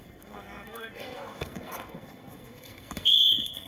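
A referee's whistle blown once near the end, a shrill steady high note of about half a second that stops the wrestling, louder than the voices in the gym.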